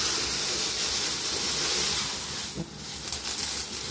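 Dry food poured from a plastic bag onto a round metal tray: a steady hissing patter with the bag rustling. It eases off about three seconds in.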